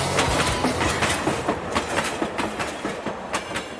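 Model railway coach rolling along the track, its wheels clicking over the rail joints in an uneven rattle that gradually fades away.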